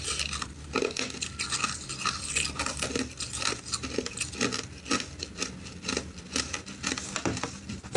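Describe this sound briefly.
Ice being bitten and crunched in the mouth, close to the microphone, with scattered sharp cracks.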